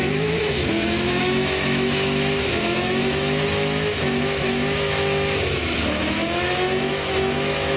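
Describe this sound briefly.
Holden Commodore wagon doing a burnout: engine held at high revs, rising and falling, over loud tyre squeal. After a short break in the sound, a car accelerates down the strip.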